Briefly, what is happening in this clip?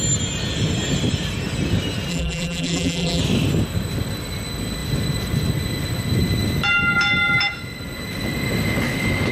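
Railroad cars rolling past with their wheels squealing on the rails: several high, steady squeal tones over the running rumble, shifting and gliding in pitch as the cars go by.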